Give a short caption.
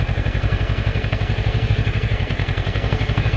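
Kawasaki ER-6f's 649 cc parallel-twin engine running steadily at low revs.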